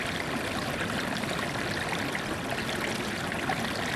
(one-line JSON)
{"title": "Rte de Lovettaz, Saint-Jean-d'Arvey, France - La Doriaz", "date": "2014-03-14 16:00:00", "description": "A l'écoute de ce petit torrent de montagne qu'est la Doriaz .", "latitude": "45.60", "longitude": "5.98", "altitude": "589", "timezone": "Europe/Paris"}